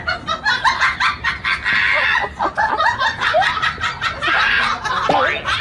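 People laughing hard in short repeated bursts.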